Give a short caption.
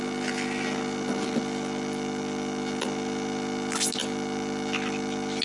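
Steady electrical mains hum under scattered sharp clicks and light knocks of chunky plastic toy building blocks being pressed together and handled.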